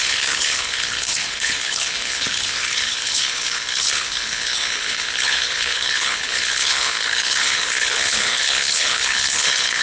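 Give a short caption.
Battery-powered toy train running on plastic track: its small electric motor and gears whir steadily, with a fine rapid ticking from the wheels and gearing.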